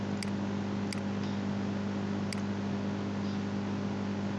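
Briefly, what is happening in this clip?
Computer mouse clicks, about twenty sharp single clicks and quick pairs spread out, over a steady electrical hum.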